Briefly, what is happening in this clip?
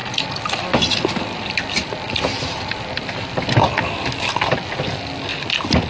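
Eating by hand: fingers squishing and scooping rice and fried chicken on a plate, with chewing and mouth smacks, heard as scattered small clicks over a faint hiss.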